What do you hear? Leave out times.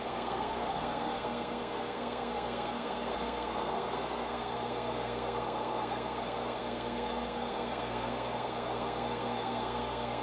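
Steady electrical hum with a faint fan-like hiss beneath it.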